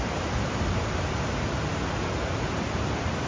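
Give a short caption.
Class 6 whitewater rapids of the Niagara River rushing, a steady, loud, unbroken wash of water noise.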